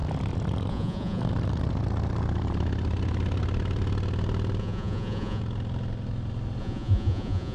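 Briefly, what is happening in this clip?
Harley-Davidson Heritage Softail's V-twin engine running steadily at highway cruising speed, heard from a camera mounted on the bike with wind rushing past.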